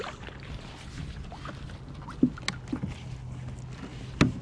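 Knocks of a paddle and gear against a fishing kayak's hull: a couple of sharp knocks midway and a louder one near the end, over a faint steady low hum.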